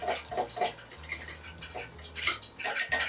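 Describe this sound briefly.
Dashi-based sauce heating in a saucepan on the stove, starting to bubble.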